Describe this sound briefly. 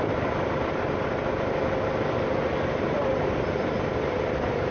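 Steady outdoor ambience.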